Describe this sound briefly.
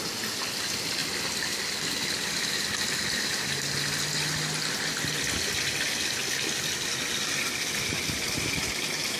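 Water spilling steadily from a pool's sheer-descent waterfall into the pool: a continuous splashing trickle.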